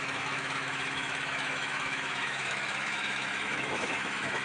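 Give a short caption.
A fire engine running steadily, most likely driving its pump for the charged hoses.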